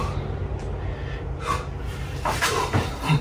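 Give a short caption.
A man breathing hard from the exertion of burpees.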